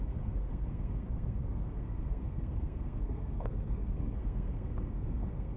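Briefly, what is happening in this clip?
Steady, deep underwater rumble ambience, with a few faint scattered ticks.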